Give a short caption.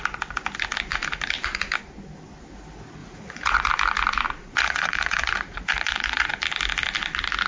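Typing on a Keychron Q0 numpad with a steel plate, PBT doubleshot keycaps and stock Gateron G Pro Brown tactile switches: a fast, steady stream of keystroke clicks.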